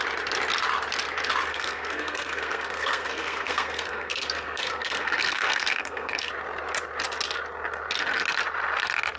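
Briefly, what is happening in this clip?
Marbles rolling and clattering down a large transparent plastic marble run: a continuous rattle of rolling and clicking through the tubes and funnels.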